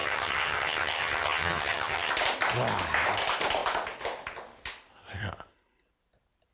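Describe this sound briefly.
An audience applauding.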